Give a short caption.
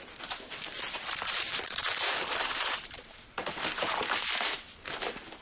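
Rustling and crinkling of a fabric pouch and papers being rummaged through at a desk, in irregular, uneven bursts.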